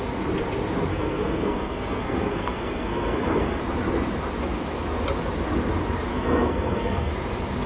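A steady low rumble, with a couple of sharp metallic tool clicks near the end as a breaker bar and socket go onto a brake caliper bracket bolt.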